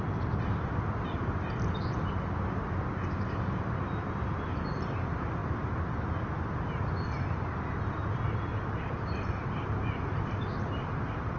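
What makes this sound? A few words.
birds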